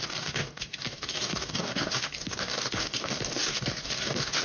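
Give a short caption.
Tape-wrapped plastic parcel packaging being cut open with scissors and torn back, crinkling and crackling in many short, sharp, irregular bursts.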